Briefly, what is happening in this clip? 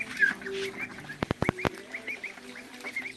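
A small flock of domestic ducks calling, with quick high-pitched chirps going on throughout and short low calls among them.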